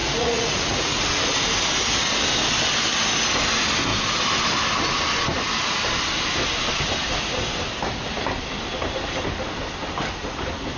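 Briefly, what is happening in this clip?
Narrow-gauge passenger train in motion, heard from an open carriage window: a steady running rumble of the carriage with its wheels clicking over the rail joints.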